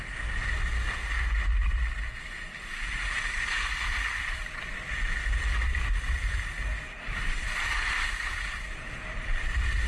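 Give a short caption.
Wind buffeting a helmet-mounted action camera's microphone during a fast run down groomed snow, with the hiss of edges scraping over the packed snow swelling several times as the rider turns.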